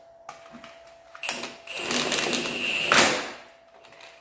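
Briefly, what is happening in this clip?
Milwaukee cordless impact wrench run on the front hub nut of an ATV in three short bursts.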